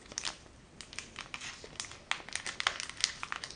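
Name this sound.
sachet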